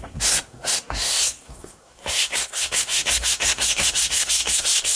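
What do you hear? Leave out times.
Sanding sponge rubbed over a chalk-painted oak board in repeated back-and-forth strokes, scuffing back the paint to give it a patina.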